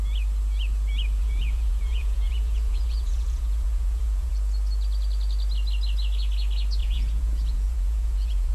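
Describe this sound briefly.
Songbirds singing in short repeated phrases.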